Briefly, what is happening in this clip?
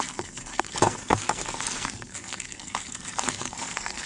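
A water-soaked sand-cement ball being squeezed and crumbled by hand, with gritty crackling and grit and wet chunks splashing and trickling into water in a plastic tub.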